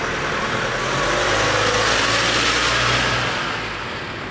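An SUV drives past close by; its engine and tyre noise swell to a peak about two to three seconds in, then fade as it moves away.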